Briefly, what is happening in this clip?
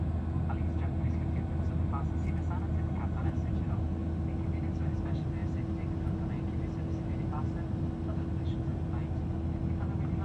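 Cabin noise of a Boeing 737-800 in flight, heard from a window seat over the wing: the CFM56 turbofans give a steady low drone with a constant hum above it.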